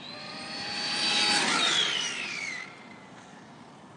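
Ofna GTP 2e 1/8-scale electric on-road RC car on a speed run, its 2650kv brushless motor and drivetrain whining at a high pitch. The whine grows louder as the car approaches, peaks about two seconds in, then drops in pitch as the car passes at about 62 mph and fades away.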